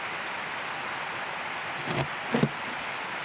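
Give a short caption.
Steady rain falling in forest, an even hiss of drops.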